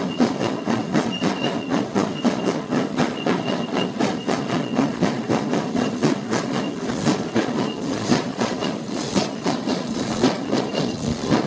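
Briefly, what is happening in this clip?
Peckett 0-6-0 industrial steam locomotive working hard, with an even, rapid beat of exhaust chuffs over a steady hiss of steam.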